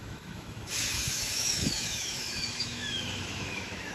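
Transperth electric multiple unit pulling out of the platform. A sudden hiss of air comes about a second in, then the whine of the electric traction drive, its tones sliding steadily downward as the train gathers speed.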